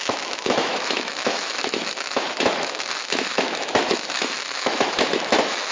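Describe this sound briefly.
Fireworks going off in rapid succession.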